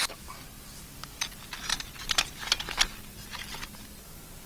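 A ferro rod is scraped over fine wood shavings right at the start, then the shavings catch and crackle with sharp, irregular pops as they begin to burn.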